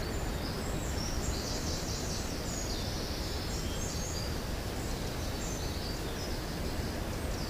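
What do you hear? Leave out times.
Small forest songbirds twittering in high, rapid trills.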